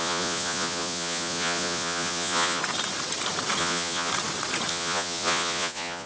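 Semi-sweet chocolate chips poured from a bag into a glass measuring cup: a steady patter of many small hard pieces rattling in. It stops abruptly about six seconds in.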